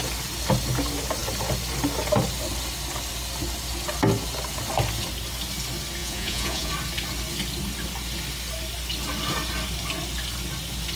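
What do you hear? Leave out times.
Baby Virginia opossum chewing a piece of fruit close to the microphone.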